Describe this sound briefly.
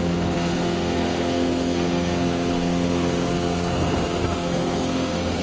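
Light aircraft's piston engine and propeller running steadily, heard from inside the cockpit.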